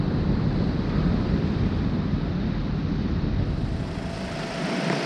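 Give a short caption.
Surf breaking and washing up a sandy beach.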